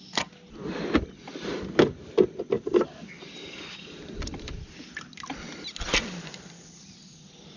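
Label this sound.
kayak gear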